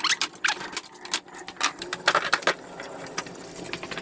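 Rapid, irregular clicking and metallic clatter of tools and trim parts, sped up in a time lapse, as the front grille and trim are taken off a Land Rover Discovery 4.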